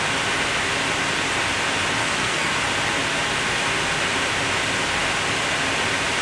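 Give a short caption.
Steady hiss and hum of running lab equipment, even throughout, with a faint steady high whine.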